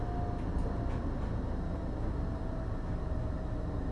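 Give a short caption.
Electric tram heard from inside the passenger saloon: a steady running rumble.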